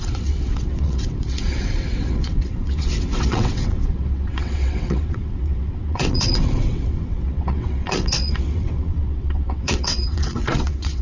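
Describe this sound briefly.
Battery spot welder tack-welding nickel strip onto 18650 cells.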